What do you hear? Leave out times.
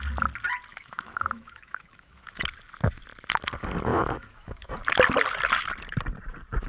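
Water sloshing and gurgling against a camera bobbing at the surface, dipping in and out, with irregular splashes and sharp knocks.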